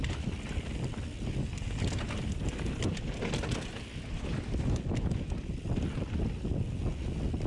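Wind buffeting the microphone over the rumble of a mountain bike rolling fast down a dry dirt trail, with frequent rattles and knocks from the bike over bumps.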